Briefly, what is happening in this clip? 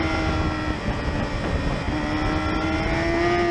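Yamaha R6 600 cc inline-four sport-bike engine running at high revs, under a heavy rush of wind and road noise.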